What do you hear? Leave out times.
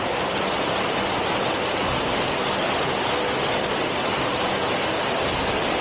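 Water from a small stream cascade rushing steadily over rock into a pool.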